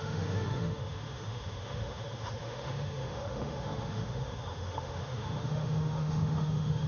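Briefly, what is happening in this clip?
Car engines idling.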